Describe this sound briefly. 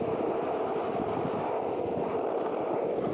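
Skateboard wheels rolling fast over street pavement.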